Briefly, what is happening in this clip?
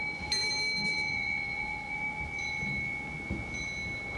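A metal temple bell rung with a striker.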